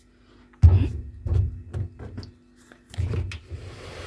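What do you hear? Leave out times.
Irregular knocks, thuds and clicks from a front-loading washing machine's door and controls being handled.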